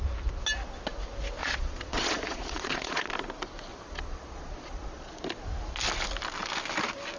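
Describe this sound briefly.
Plastic sack of potting substrate crinkling and rustling as gloved hands scoop soil out of it and drop it onto cardboard.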